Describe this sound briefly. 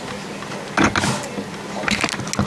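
A few light clicks.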